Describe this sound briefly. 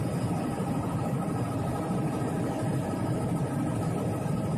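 Helicopter engine and rotor noise heard inside the cabin in flight: a loud, steady drone.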